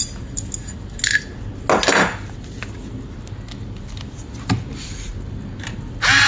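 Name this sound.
electric screwdriver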